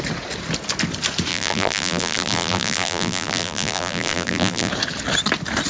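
Stray dogs eating and moving about on a wet, slushy road: a dense run of small, irregular clicks and crackles from chewing and paws, with one sharper, louder click about one and a half seconds in.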